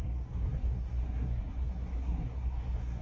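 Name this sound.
cable car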